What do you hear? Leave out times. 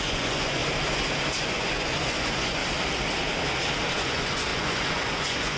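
Steady hiss of heavy rain mixed with hail, with scattered sharp clicks of hailstones striking nearby surfaces.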